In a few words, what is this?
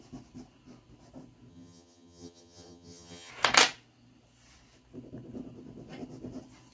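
crayon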